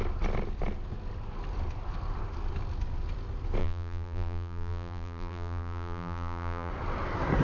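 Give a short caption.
Wind buffeting the microphone of a bicycle-mounted camera while riding a loaded folding bike along a highway, a constant low rumble with a few small knocks.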